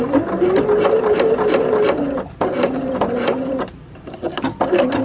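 Electric sewing machine stitching through folded 1-inch poly strapping: the motor hums steadily for about two and a half seconds, then the needle goes in quicker separate strokes. It pauses briefly about three and a half seconds in, then makes a few more stitches.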